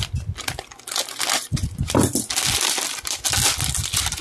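Clear plastic bag crinkling in the hands as it is opened to take out a fluffy buffing pad, an irregular run of sharp crackles.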